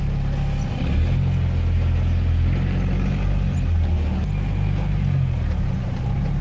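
A V8-engined UAZ off-roader's engine heard from inside the cab, pulling under load along a muddy track. Its deep note shifts up and down several times as the throttle and load change.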